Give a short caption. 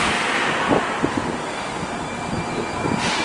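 Metro train pulling out of the station and accelerating along the platform.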